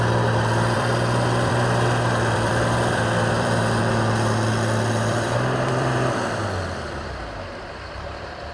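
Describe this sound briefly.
Heavy diesel engine of a loaded logging truck running at steady high revs.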